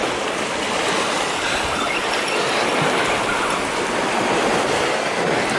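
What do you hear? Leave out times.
Sea surf washing against shore rocks.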